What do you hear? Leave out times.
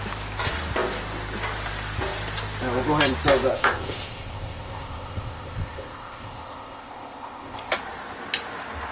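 Scallops and vegetables sizzling on a hot flat-top griddle while a metal spatula and fork scrape and clack against the steel plate. The clicks come scattered throughout.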